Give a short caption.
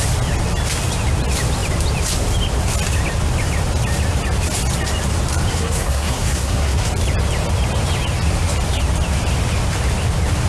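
Outdoor yard ambience: birds chirping in short, high, rising notes scattered throughout, over a steady low rumble.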